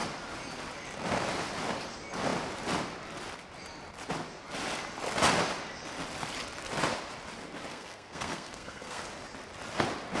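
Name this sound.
plastic bag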